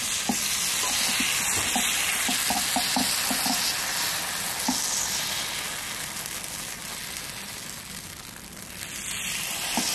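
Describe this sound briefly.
Minced-meat waffle batter sizzling on the hot plate of an electric waffle iron as it is spooned on and spread, with light taps and scrapes of a plastic spoon.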